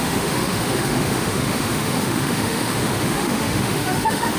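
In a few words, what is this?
river rapids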